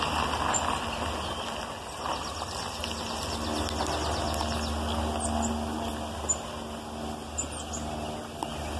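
Outdoor trackside ambience: wind rumbling on the microphone, with a few faint, short, high bird chirps.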